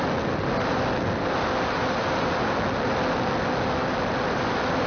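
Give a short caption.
Dynam Albatros electric RC biplane heard from its own onboard camera.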